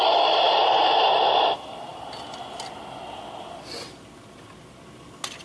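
Handheld 2-metre FM ham radio tuned to 145.8 MHz hissing with static, which cuts off suddenly about one and a half seconds in. After that there are a few faint clicks and knocks from handling the radio and antenna.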